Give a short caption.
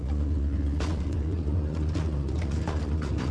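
Dirt late model race car's V8 engine idling, a steady low rumble heard from inside the cockpit, with a few sharp clicks and knocks over it.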